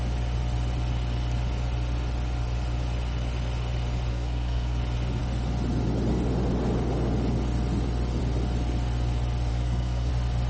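The installation's droning ambient soundscape: a steady low hum under a constant hiss, with a faint held high tone. A deeper, rougher rumble swells about five and a half seconds in and again near the end.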